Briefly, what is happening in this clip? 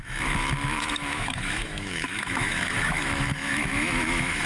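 Motocross bike engine running hard, its pitch repeatedly rising and falling as the rider opens and closes the throttle through the track, heard through a helmet-mounted camera.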